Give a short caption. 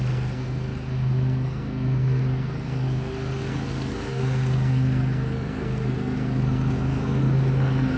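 Grasshopper Model 612 riding mower running steadily while mowing.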